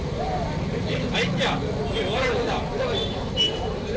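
A man's voice addressing a crowd through a microphone and public-address loudspeaker, over a steady low rumble of street traffic.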